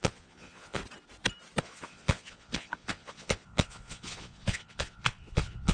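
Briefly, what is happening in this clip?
A Cold Steel Pole Axe's 1055 carbon steel hawk head chopping into a live tree trunk.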